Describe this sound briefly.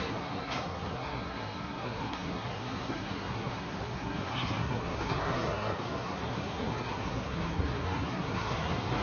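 Mixed freight cars rolling across a steel trestle: a steady rumble and clatter of wheels on rail.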